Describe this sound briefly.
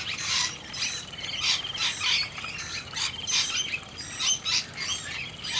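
A flock of noisy miners and rainbow lorikeets calling: many sharp chirps and squawks.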